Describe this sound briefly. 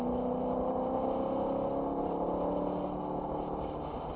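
BMW E90 M3's V8 engine heard from inside the cabin at speed on track, pulling hard with its note climbing steadily.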